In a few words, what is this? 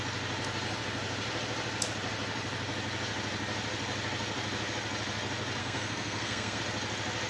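motorcycle engine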